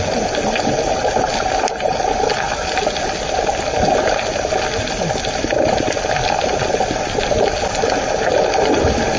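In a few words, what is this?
underwater ambience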